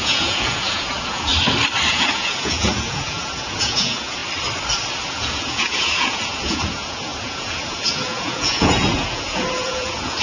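Bottling and case-packing line machinery running with a steady din, with short hisses of compressed air and scattered clunks as a gripper case packer sets 5-litre oil bottles into cartons.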